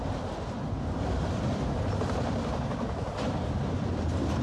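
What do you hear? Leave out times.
Freight train of autorack cars rolling past, their steel wheels clacking repeatedly over the rails above a steady rumble.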